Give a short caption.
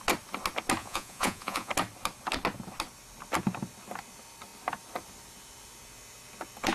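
Irregular sharp plastic clicks and clacks from the moving mechanism of a BMW R90S plastic model engine kit.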